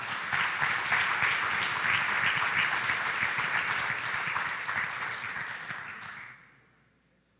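Audience applauding, many hands clapping at once, starting straight away and dying out about six and a half seconds in.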